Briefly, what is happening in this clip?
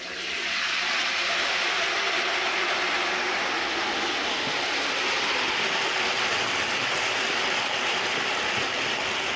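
A whole turkey deep-frying in a pot of hot peanut oil.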